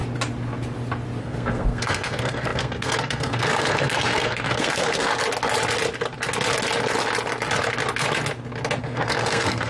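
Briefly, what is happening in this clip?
Plastic packaging of tuna steaks crinkling and rustling as it is handled and opened, in irregular bursts of crackle. A faint steady hum runs underneath.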